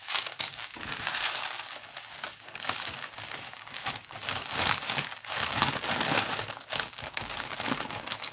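Packaging of a diamond painting kit crinkling and rustling in the hands as the kit is packed back up, a dense run of irregular crackles.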